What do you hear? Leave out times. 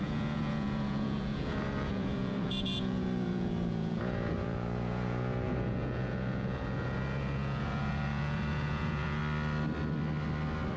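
Yamaha R15 V3's 155 cc single-cylinder engine heard on board while riding.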